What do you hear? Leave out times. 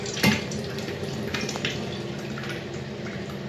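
Urinal flushing.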